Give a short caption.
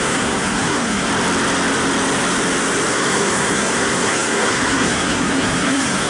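Cub Cadet 1046 riding lawn tractor's engine running steadily with the mower deck engaged, mowing through dry leaves and throwing them up. A loud, even drone with a broad hiss on top.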